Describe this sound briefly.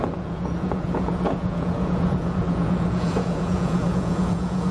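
Tobu Skytree Line local electric train running on the track, heard from the front cab.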